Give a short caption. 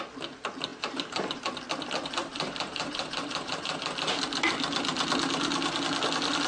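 Homemade solenoid engine: a few scattered clicks and one sharp snap.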